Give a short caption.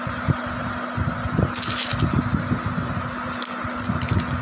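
Plastic snack packet crinkling in a few short bursts as a puppy mouths and paws at it. Underneath are low rumbling thumps and a steady fan hum.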